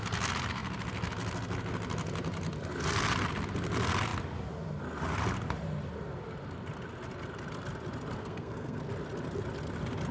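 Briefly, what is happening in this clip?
Supercharged, methanol-fuelled Isotta-Fraschini W18 engine of a modified pulling tractor, blipped in several short revs.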